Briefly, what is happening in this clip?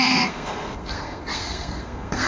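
A young woman's voiced non-word noises.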